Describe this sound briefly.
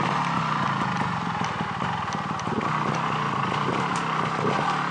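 Trials motorcycle engine being ridden over a dirt trail, its revs rising and falling constantly as the throttle is worked.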